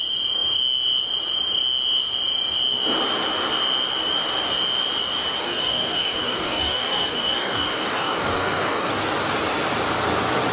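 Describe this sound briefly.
A steady high-pitched alarm tone sounds.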